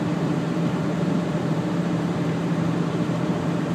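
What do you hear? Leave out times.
Steady engine hum and road noise inside the cab of an empty semi-truck cruising on the highway, with a constant low tone under a broad rush of tyre and wind noise.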